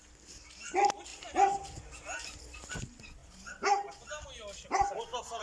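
A dog barking, about four short barks spaced out through the moment, the loudest pair close together early on.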